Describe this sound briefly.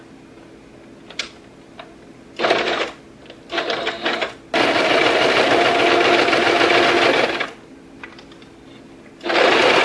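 Electric domestic sewing machine stitching in bursts.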